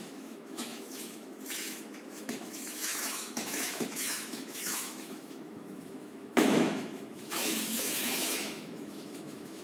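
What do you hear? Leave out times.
Plastic and foam packing wrap on a rolled mattress rustling and crinkling as it is handled and pulled, in irregular bursts.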